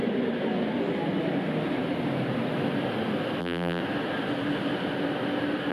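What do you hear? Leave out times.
Driverless light rail train running: a loud steady rumble and rush of wheels and car.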